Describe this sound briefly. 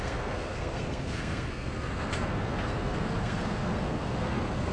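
Mountain bike (2020 Kona Process X) running fast downhill over a dirt trail: a steady rumble of tyres and wind noise on the microphone.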